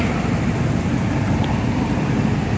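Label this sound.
background noise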